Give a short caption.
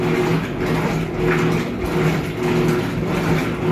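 Electrolux top-loading washing machine agitating a load of clothes: the motor hums in short, regular pulses as the agitator swings back and forth, with water and clothes sloshing in the tub.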